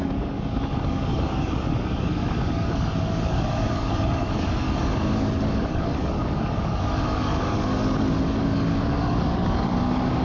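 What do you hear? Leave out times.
Dirt bike engine running as the bike rides along a dirt track, its pitch rising and falling with the throttle, under a heavy low rumble of wind and ground noise.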